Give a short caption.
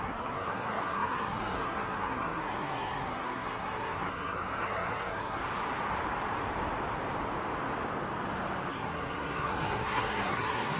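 Airbus A330-243 airliner landing and rolling out on the runway, with the steady noise of its Rolls-Royce Trent 700 jet engines.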